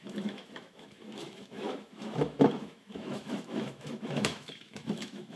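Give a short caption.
Hand brayer (rubber roller) rolled back and forth over paper glued with gel medium to a wood panel, pressing it flat to push out air. It makes an uneven rolling, rubbing sound with a couple of sharper knocks.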